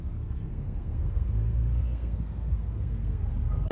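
Low rumble of car traffic on the street beside the sidewalk, swelling a little partway through, with a sharp click near the end.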